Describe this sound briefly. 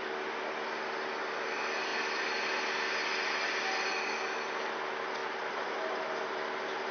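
KiHa 66/67 diesel railcars standing at a platform just after stopping, their diesel engines idling with a steady hum.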